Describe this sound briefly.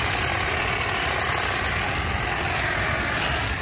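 Hedge trimmer running and cutting back overgrown brush, its motor whine rising and falling as the blades load up.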